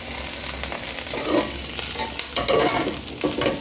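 A wooden spatula scraping and knocking against the rim and side of an aluminium pressure cooker holding seared beef, several times from about one and a half seconds in, over a steady hiss.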